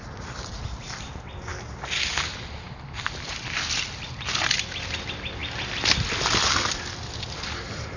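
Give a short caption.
Footsteps and rustling through dry leaf litter and brush, a string of irregular crunches and snaps as someone walks a wooded path.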